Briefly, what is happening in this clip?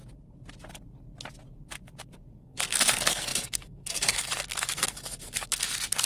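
Clear plastic bags of Lego pieces crinkling and rustling as they are handled and pulled open.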